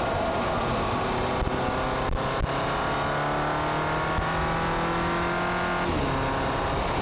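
Volkswagen GTI's turbocharged four-cylinder engine pulling under load through an APR Carbonio intake, its pitch climbing slowly with a thin, high turbo whistle above. About five and a half seconds in, the revs drop suddenly and the whistle stops.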